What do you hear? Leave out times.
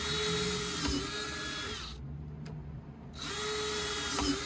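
Cordless drill with an 11/32 bit boring mounting holes through a golf cart's dash, in three separate bursts.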